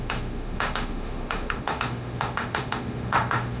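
Chalk writing on a blackboard: an irregular run of sharp taps and ticks as the chalk strikes the board, about four a second.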